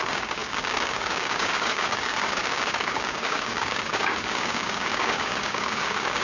short thunderstorm with heavy rain
the city, the country & me: july 1, 2011
Workum, The Netherlands, 1 July